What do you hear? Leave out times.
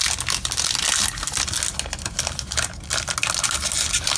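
Foil booster-pack wrapper crinkling and tearing as it is pulled open by hand.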